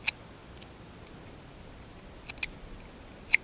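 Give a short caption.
Knife blade cutting small chips from the tines of a wooden fork being carved.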